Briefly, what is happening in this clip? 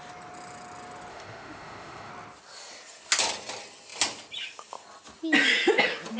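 A faint steady tone.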